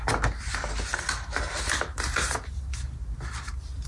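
Paper sticker being handled off a sticker sheet: light paper rustles with a few short, sharp ticks.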